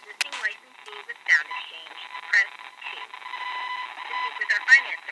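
A phone call's audio coming faintly over a smartphone's speakerphone, thin and narrow like a phone line: scraps of a voice too faint to make out, with a steady held tone near the middle.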